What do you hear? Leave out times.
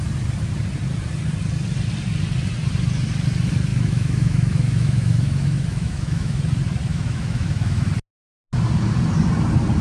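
A motor vehicle engine running steadily, heard as a low hum.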